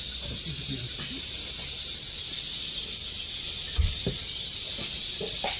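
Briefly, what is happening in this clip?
Steady, high-pitched drone of insects chirring, with a few faint knocks now and then.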